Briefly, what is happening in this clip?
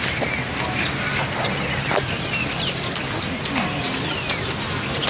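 Small birds chirping.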